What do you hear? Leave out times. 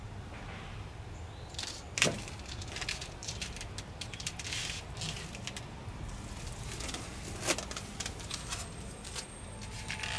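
A motor vehicle passing.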